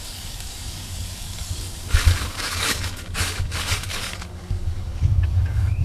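Crinkling of a thin plastic bread bag as hot dog buns are handled, loudest between about two and three and a half seconds in, over a steady low rumble.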